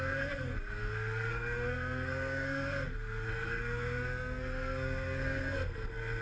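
Honda CBR250RR's 250cc inline-four engine revving high under hard acceleration. Its pitch climbs steadily through each gear, with an upshift about half a second in, another about three seconds in and a third about five and a half seconds in, each dropping the pitch before it climbs again. It cuts off abruptly just before the end.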